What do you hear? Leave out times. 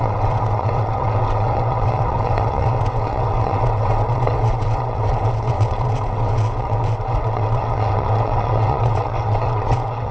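Steady wind and road noise from a bicycle riding along a paved road, picked up by a handlebar-mounted GoPro Hero 4 in its housing, with a deep steady hum and scattered small knocks and rattles from bumps.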